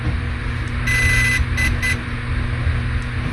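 Hobbywing Max6 ESC in programming mode beeping one long tone followed by two short beeps, about a second in: the code for programmable setting number seven.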